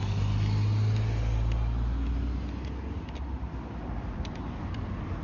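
A car driving past close by, its engine hum and tyre noise loudest in the first two seconds and then easing off as it moves away.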